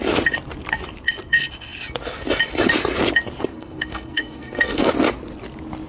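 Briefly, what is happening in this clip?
Close-up eating sounds of spicy fried noodles: chewing and slurping, with chopsticks clicking and scraping against the bowl. There are many short clicks and several longer slurps throughout.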